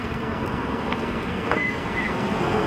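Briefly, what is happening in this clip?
Hand wash of a car's painted bodywork: a soapy wash mitt rubbing and sloshing over the panels, with many small scattered clicks.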